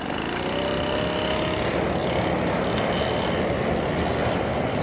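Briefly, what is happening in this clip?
Gas leaf blower's small engine running, forcing air into a wood fire in a fire-brick forge.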